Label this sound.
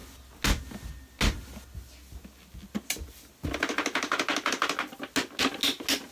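vacuum dust canister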